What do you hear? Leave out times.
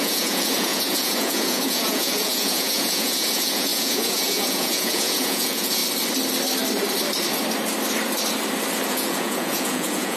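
Femaksan FEMAX2800 fertilizer packing machine and its feed conveyor running, with granular fertilizer being bagged: a steady, even hiss of machinery and running granules.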